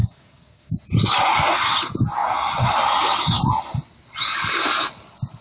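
WLtoys L202 and A959 electric RC cars driving over loose dirt: three bursts of hissing rush from spinning, skidding tyres, with scattered low thumps. The last burst is the brightest and ends a second before the end.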